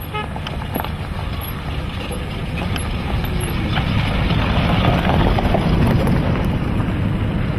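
A Land Rover Series off-roader and then a hatchback car drive past on a dirt road, engines running over tyre noise on gravel. The sound grows louder through the second half as they pass close by.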